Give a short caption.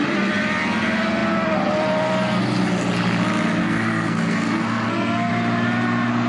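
Several pickup race-truck engines running hard around a dirt oval, a continuous loud din whose pitch rises and falls as the trucks pass and lap.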